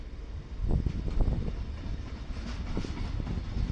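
Freight train wagons rolling past on the track: a steady low rumble of wheels on rail, with a few heavy knocks as wheels cross rail joints.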